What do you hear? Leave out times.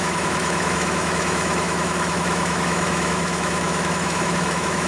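Chinese mini lathe running at steady speed: an even motor and gear hum with a constant high whine, its spindle spinning a four-jaw chuck held in the three-jaw chuck.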